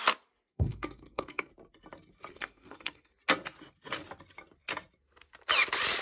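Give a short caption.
Cordless drill spinning a cone-shaped screw log-splitter bit into thin wooden boards to split them.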